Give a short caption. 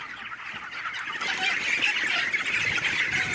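A large flock of 26-day-old broiler chickens calling together in a continuous dense chatter.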